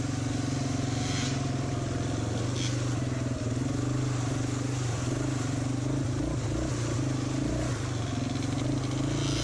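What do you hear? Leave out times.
ATV engine running at low trail speed, its pitch rising and falling a little with the throttle.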